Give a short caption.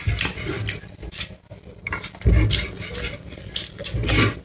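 Close-up eating sounds: chewing and mouth sounds while eating chicken biryani by hand, with fingers picking rice and chicken off a plate in many small irregular clicks and scrapes.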